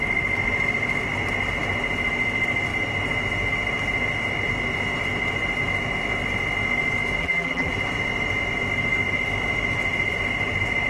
Sound effects > Other mechanisms, engines, machines
Máy Xoáy Đậu Nành - Machine To Fu Bean
Machine for make tofu. Record iPhone 7 Plus smart phone. 2025.01.28 06:16
tofu, machine